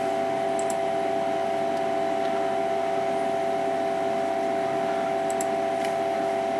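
Steady electrical hum with a few faint computer mouse clicks scattered through it.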